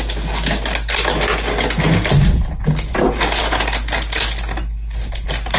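Irregular crinkling and crackling of a plastic treat pouch being handled, with rummaging clicks, and a few soft thumps about two to three seconds in.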